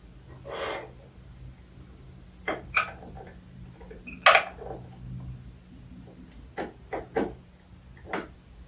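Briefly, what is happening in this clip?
Steel scribe scratching marking lines into a piece of aluminum plate as an outline is traced. It comes as short, irregular strokes, with brief pauses between them.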